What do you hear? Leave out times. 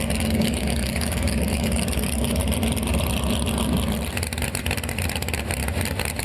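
Drag boat's supercharged V8 engine on a pass: it runs steadily.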